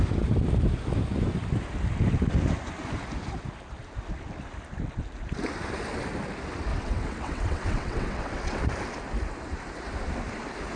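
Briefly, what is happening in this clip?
Small lake waves splashing and lapping against the rocks of a stone embankment.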